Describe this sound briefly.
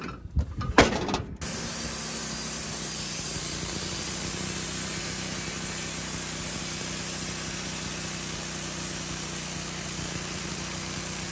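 Wood-Mizer LX150 portable band sawmill running steadily at speed, its band blade sawing lengthwise through a maple log.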